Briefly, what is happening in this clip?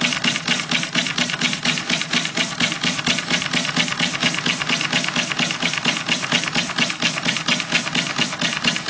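Homemade steam engine with a copper-pipe cylinder and valve timing mechanism running at a steady, rapid rate, its valve and piston clicking sharply with every stroke in an even rhythm.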